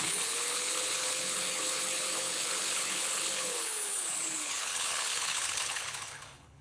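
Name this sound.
power saw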